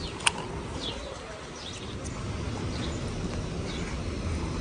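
Small birds chirping: repeated short, high, falling notes over a low, steady outdoor rumble. A single sharp click comes about half a second in.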